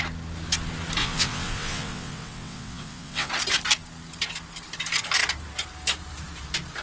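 Power supply cables and their plastic connectors clicking and rattling as they are handled and pushed into place inside a steel PC case, in a string of short irregular clicks. A low steady hum runs under the first half.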